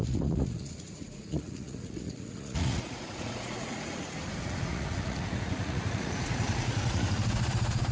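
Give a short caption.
A motor vehicle engine running with a low rumble.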